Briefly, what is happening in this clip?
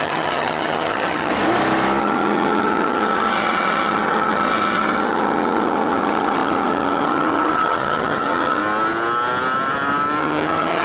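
Two-stroke racing kart engine heard onboard at high revs.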